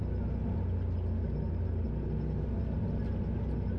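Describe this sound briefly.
Polaris RZR Pro XP side-by-side's turbocharged twin-cylinder engine running steadily under way on a trail, its pitch stepping up and down as the throttle changes.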